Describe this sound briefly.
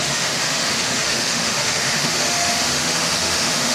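Model railway trains running: a steady whir and rumble from the motors of model Class 47 and Class 37 diesel locomotives and their wagons rolling on the track.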